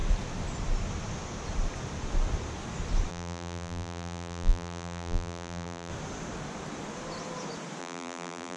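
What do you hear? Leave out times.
Wind buffeting the microphone in gusts over a steady rushing hiss.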